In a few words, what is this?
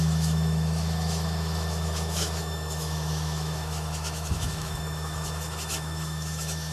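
hum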